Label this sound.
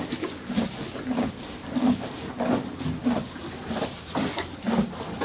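horse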